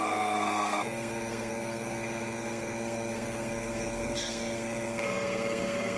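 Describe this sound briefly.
CNC granite engraving machine running: a steady mechanical whine and hum made of many tones together.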